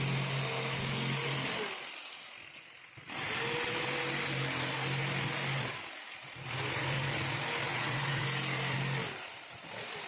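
Electric jigsaw cutting MDF sheet: a steady motor hum with a rasping saw hiss. It runs in stretches of two to three seconds and stops briefly between them, about three times, with a new cut starting near the end.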